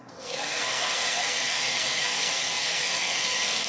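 Handheld corded hair dryer blowing: switched on about half a second in and cut off just before the end, a steady high hiss with a faint whine under it.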